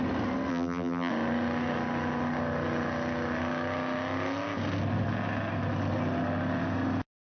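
Chevy Blazer mega truck's engine running hard under load as it churns through a deep mud pit, the pitch stepping up about a second in and dropping about four and a half seconds in. The sound cuts off abruptly near the end.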